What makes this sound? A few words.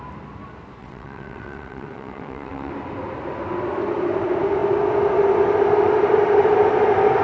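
diesel train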